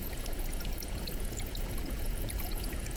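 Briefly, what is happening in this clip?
Fish-tank water bubbling steadily, with a low rumble underneath and scattered small pops.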